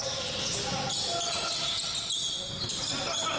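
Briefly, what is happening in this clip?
A basketball bouncing on the wooden court of a large gym, mixed with players' shouted calls that echo in the hall.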